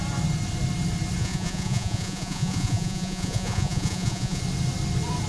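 Steady mechanical rumble and hiss from trains standing at a station platform, with faint distant voices.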